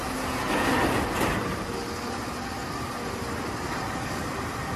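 Steady, dense vehicle-engine-like rumble with a faint underlying hum.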